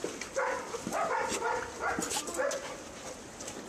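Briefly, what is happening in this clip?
Dogs barking and yipping: several short groups of barks.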